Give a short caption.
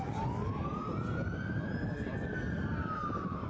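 An emergency vehicle siren wailing: one long tone slowly rising and falling, with three long swells, over a low background rumble.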